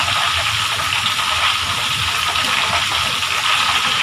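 Hot oil in a wok sizzling steadily around small pieces of half-cooked tofu deep-frying for crispy tofu, as the pieces are stirred continuously so they puff up.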